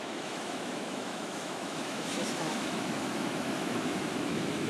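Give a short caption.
Heavy ocean surf.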